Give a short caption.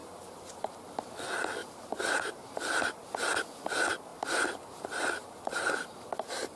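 Short wooden baton knocking on the spine of a Fallkniven Idun knife whose blade is set in the top of a tree stump, batoning it through the wood.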